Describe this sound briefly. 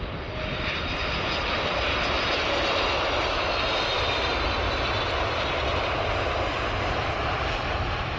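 Jet airliner in flight heard from inside the cabin.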